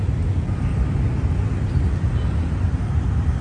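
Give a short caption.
Steady low rumble of city road traffic, an even noise with no distinct events standing out.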